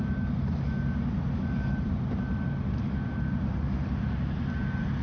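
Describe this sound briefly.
A vehicle's reversing alarm beeping in a steady, even rhythm, one high tone repeated, over a steady low rumble.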